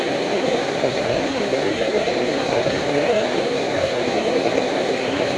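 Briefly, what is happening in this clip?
Mountain torrent: a small waterfall pouring over boulders into a rock pool, a steady, even rush of water.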